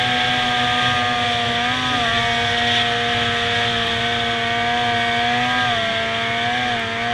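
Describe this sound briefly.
Snowmobile's two-stroke engine at high revs under load, climbing a steep snow slope.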